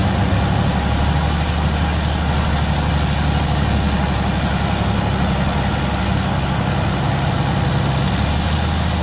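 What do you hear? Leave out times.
Heavy tracked vehicles' diesel engines, a Vityaz DT-30 articulated carrier among them, running steadily with a low, even drone.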